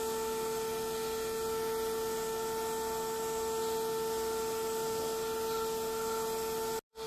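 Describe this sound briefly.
Vacuum cleaner switched on.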